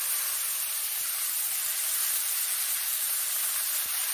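Freshly added steamed water spinach sizzling in hot refined oil in a kadai: a loud, steady hiss of wet greens meeting the oil.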